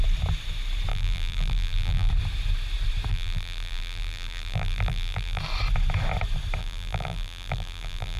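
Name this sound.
footsteps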